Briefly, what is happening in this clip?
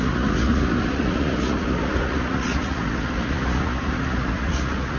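Outdoor city ambience: a steady low rumble of distant traffic.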